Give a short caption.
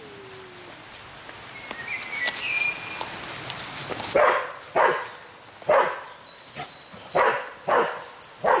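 Standard poodle barking.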